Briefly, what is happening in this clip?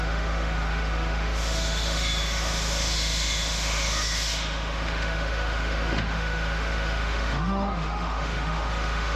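Small portable engine generator running steadily.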